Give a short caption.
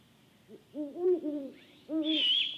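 Great horned owl hooting.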